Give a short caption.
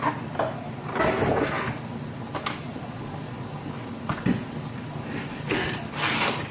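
Kitchen knife chopping zucchini on a cutting board: irregular knocks of the blade against the board, a dozen or so, some in quick clusters.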